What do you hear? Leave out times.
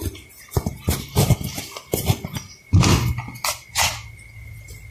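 Hand-sewing handling noise as needle, thread and fabric are worked close to the microphone: a scattering of light knocks and rustles.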